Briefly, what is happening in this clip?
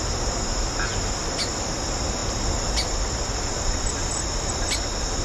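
Steady high-pitched insect chorus, a continuous shrill trilling.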